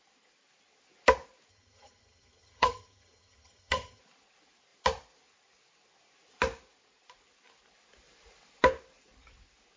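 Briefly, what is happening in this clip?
Long-handled adze chopping into a log.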